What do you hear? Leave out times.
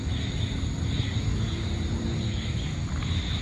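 Crickets and other dusk insects chirping.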